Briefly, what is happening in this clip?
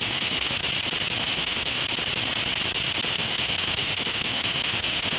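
Ghost box (spirit box) app sweeping through FM radio frequencies, giving a steady hiss of radio static.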